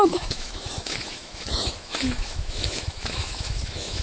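Wind buffeting a handheld phone's microphone in uneven low rumbling gusts, with a few faint clicks of handling. A woman's voice is heard briefly at the very start.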